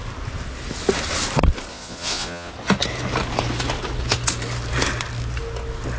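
Sur-Ron Light Bee X electric dirt bike moving slowly over a rough forest trail. A low rumble is broken by scattered clicks and knocks and a heavy thud about one and a half seconds in, and a steady low hum sets in about halfway through as the bike rolls off.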